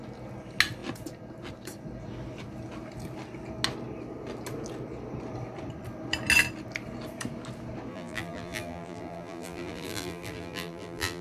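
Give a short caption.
Tableware clinking: a fork tapping and scraping against a glass bowl and plate in scattered clicks.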